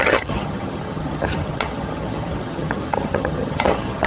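Black Sharpie marker scribbling on a latex balloon as a pupil is coloured in, stopping about half a second in. After that, a few faint light clicks and taps, the last near the end the strongest.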